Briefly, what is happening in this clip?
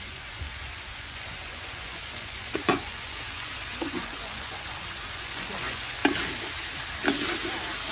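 Crab stir-frying in a steel wok: a steady sizzle.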